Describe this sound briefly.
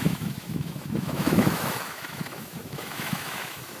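Wind buffeting the microphone.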